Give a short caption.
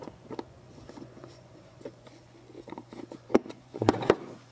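Small metal parts and a screwdriver clicking and scraping against a Winchester 1892 double set trigger assembly as its screw is lined up against spring pressure: scattered light clicks.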